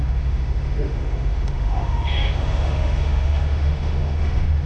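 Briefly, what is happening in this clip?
Engine and road rumble heard from inside a moving bus: a loud, steady low rumble.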